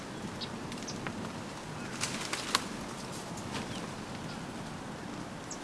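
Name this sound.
outdoor ambience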